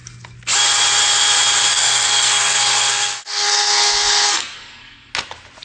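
DeWalt battery-powered drill spinning a sanding attachment at a steady speed to clean out the injector O-ring bores of a valve cover. It runs for about two and a half seconds, stops briefly, then runs about a second more before stopping.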